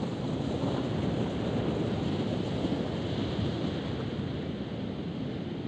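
Steady wind blowing on the microphone, with surf washing on the beach underneath.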